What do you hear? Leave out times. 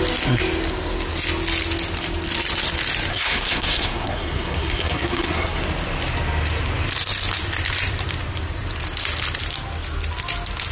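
Clear plastic wrapping crinkling and tearing as it is peeled off by hand, in irregular crackles.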